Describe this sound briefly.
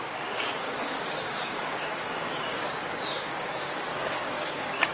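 Birds calling over a steady background hiss.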